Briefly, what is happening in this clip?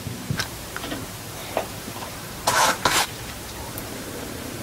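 A heated nakwha burning iron being handled against hanji paper.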